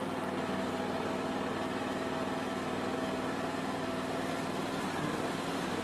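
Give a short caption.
Max IV 6x6 amphibious ATV's engine running steadily as the machine crawls through swamp mud.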